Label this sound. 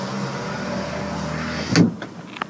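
power window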